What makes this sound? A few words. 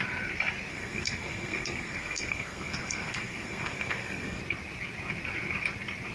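raindrops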